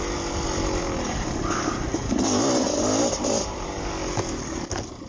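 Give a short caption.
Two-stroke dirt bike engine being ridden hard, revving up and down with the throttle.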